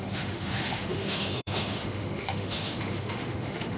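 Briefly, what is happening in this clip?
Café background at an espresso machine.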